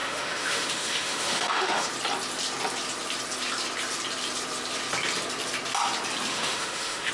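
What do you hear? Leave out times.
Water from a hose pouring steadily into a plastic bucket, filling it.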